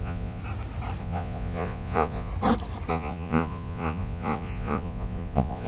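Golden retriever puppy panting softly, about two breaths a second, with one sharp click near the end.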